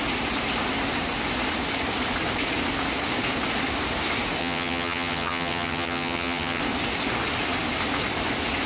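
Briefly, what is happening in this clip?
Heavy rain falling steadily on a paved lane and roofs: a dense, even hiss with scattered close drops.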